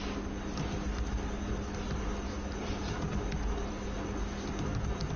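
Computer keyboard keys clicking in scattered keystrokes as a name is typed, with a quick run of strokes near the end, over a steady background hum and hiss.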